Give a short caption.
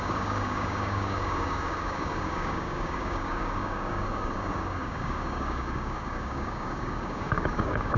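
Sea-Doo Spark personal watercraft engines running steadily on the water, a low drone under a mid-pitched hum.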